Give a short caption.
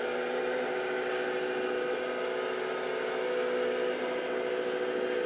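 Hydraulic pump of a radio-controlled model excavator whining steadily while the boom and arm swing and work, its pitch holding nearly level throughout.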